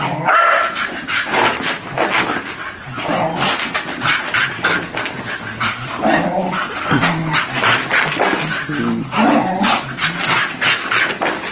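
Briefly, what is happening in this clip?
Shetland sheepdog barking at its own reflection in a mirror.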